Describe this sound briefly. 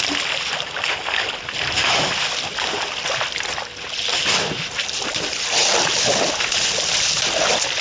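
African elephants wading and drinking in a shallow waterhole: water splashing and sloshing around their legs and trunks, with irregular bursts.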